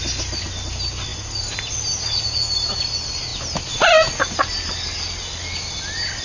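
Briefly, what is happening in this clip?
Rural outdoor ambience.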